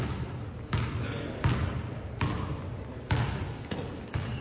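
A basketball being dribbled on a gym floor: six slow, even bounces about 0.8 s apart, each ringing briefly in the hall.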